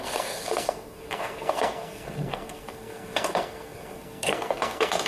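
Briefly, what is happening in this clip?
A cardboard collectible-figure box being opened by hand.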